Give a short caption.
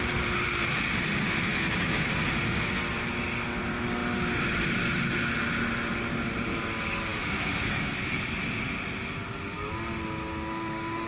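Jet ski engine running at high revs.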